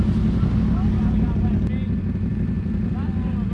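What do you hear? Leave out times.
ATV engines.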